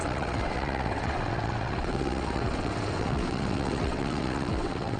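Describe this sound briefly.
Sikorsky H-60 Black Hawk helicopter coming in to land: loud, steady rotor beat and turbine noise as it hovers low and touches down.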